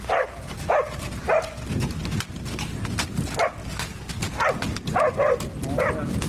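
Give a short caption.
A dog barking in short, sharp barks, about a dozen spread irregularly.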